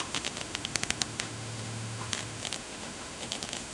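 A 4.0 mm crochet hook working yarn by hand, making the slip stitch that closes a chain into a ring: faint rustling and small ticks as the yarn drags over the hook, in quick clusters over the first second and a half and twice more later.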